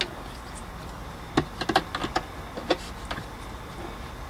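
Cylindrical lithium-ion cells clicking faintly against one another and the wooden bench as they are pushed into a row by hand: scattered light taps, bunched together around two seconds in.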